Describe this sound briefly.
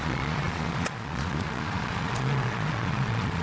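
Steady rushing wind noise on the microphone, with a few sharp knocks.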